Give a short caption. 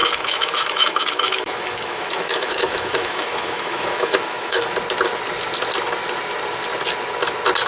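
Hand screwdrivers turning screws into a band saw's aluminium frame: runs of quick small metal clicks and scraping, with a few sharper clicks in between.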